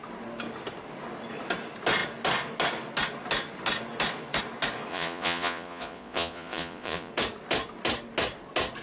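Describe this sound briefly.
Hand hammer striking metal, driving the pin into a hinge. A few scattered metal clinks as the parts are handled.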